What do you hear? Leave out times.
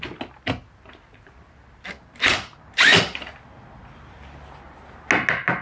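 Cordless impact driver with a socket run in short, sharp bursts on the throttle spindle nuts of a Dellorto DHLA carburettor.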